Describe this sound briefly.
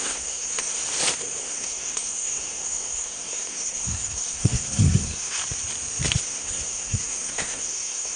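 A steady, high-pitched drone of insects runs throughout.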